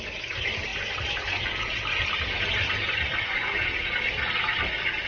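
A steady rushing hiss with a low rumble underneath.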